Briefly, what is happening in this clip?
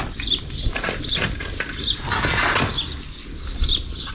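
Chickens flapping and scuffling, with frequent short, high chirps throughout.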